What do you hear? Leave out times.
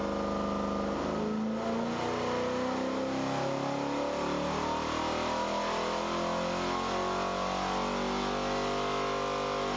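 Carbureted 388 cubic-inch small-block Chevrolet V8 running on an engine dyno.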